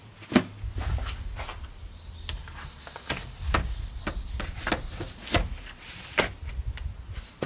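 Knocks and clacks of a glass sliding window sash being handled and set into its frame's track, about a dozen separate sharp knocks with a faint high scrape partway through.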